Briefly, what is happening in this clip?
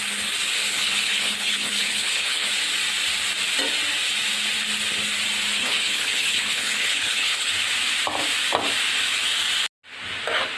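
Chopped mixed vegetables frying in hot oil in a pan with egg and onions.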